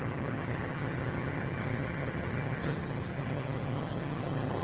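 Heavy tow truck's diesel engine running steadily nearby, a constant low hum.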